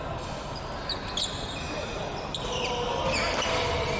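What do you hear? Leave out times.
Badminton doubles rally.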